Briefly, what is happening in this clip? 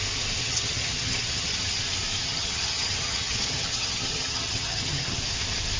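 Noodles boiling in a steel pan of water: a steady bubbling hiss, with a few light clicks of metal tongs against the pan as the noodles are stirred.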